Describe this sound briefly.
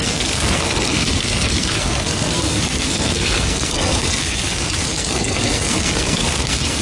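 Steady rushing noise with no beat, tones or separate strikes, at an even level throughout.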